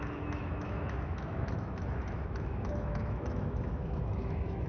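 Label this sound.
jet aircraft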